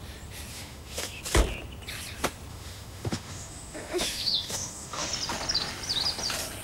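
A few short thuds of a football being kicked, the first the loudest, then high, wavering bird chirps over the second half.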